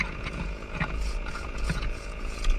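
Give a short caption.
Spruce branches and needles rustling and scraping against a climber's helmet and gear as he pulls himself up the trunk, with many small clicks and cracks of twigs.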